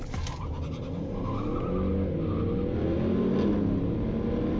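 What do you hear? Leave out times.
Honda Accord Sport's turbocharged 2.0-litre four-cylinder at full throttle down a drag strip, heard from inside the cabin.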